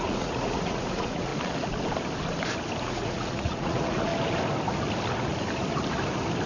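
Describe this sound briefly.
Steady rushing and rippling of the river Ebro's water along a pebble bank, with a few brief low bumps.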